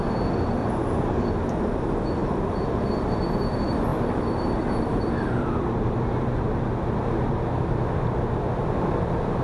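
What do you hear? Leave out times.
Taiwan High Speed Rail 700T bullet train slowing to a stop at an underground platform and standing there.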